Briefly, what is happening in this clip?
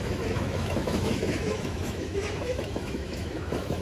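Loaded CSX coal train's hopper cars rolling past, the wheels clicking and clattering over the rail joints in a steady rumble that swells and eases as the cars go by.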